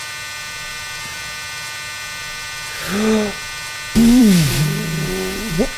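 Steady electrical hum throughout. About three seconds in, a man's voice makes a short wordless sound, and about a second later a longer, louder wordless vocal sound whose pitch drops, levels out and rises again at the end.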